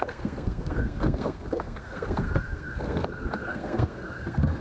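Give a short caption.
Wind buffeting the microphone over choppy water slapping against the side of a small wooden boat, with many short slaps and knocks.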